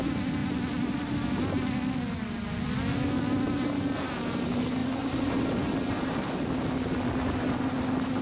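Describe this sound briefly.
Multirotor drone's motors and propellers whining steadily, heard close up from the drone's own onboard camera.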